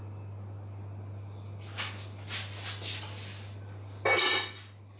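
Aluminium cooking pot and its lid being handled: a few short metal scrapes, then one louder scrape or clatter about four and a half seconds in, over a steady low hum.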